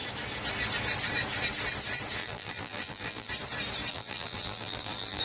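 Electric nail drill (e-file) running at speed, its bit grinding against an acrylic nail to shape it: a high-pitched whine with a fast, even pulsing as the bit works over the nail.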